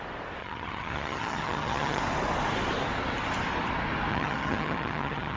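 Road traffic heard from a moving bicycle: a car passes, its tyre and engine noise swelling to a peak about one and a half to two and a half seconds in and then easing off, over a steady rush of road and wind noise.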